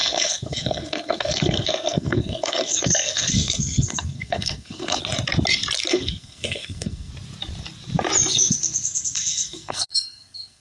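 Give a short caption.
Wooden stirring stick scraping and knocking against the inside of an aluminium pot of thick rice-flour porridge as it is stirred, in quick irregular strokes.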